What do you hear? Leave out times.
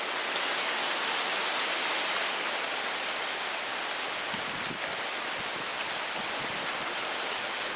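Hurricane wind and heavy rain.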